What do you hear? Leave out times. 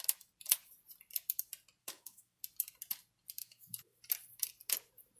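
Plastic and metal parts of a Metal Composite Zeta Plus action figure clicking and snapping as its joints and panels are moved during transformation to Waverider mode. It is an irregular scatter of small sharp clicks.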